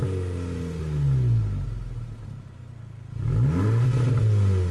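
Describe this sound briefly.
Volkswagen Scirocco engine idling at standstill and blipped through its exhaust, each rev rising and falling in pitch.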